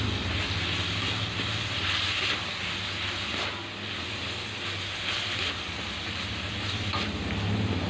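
Chicken and shredded cabbage and carrots sizzling in a wok as a wooden spatula tosses them, over a steady low hum. Two sharp knocks of the spatula on the pan, one just after the start and one near the end.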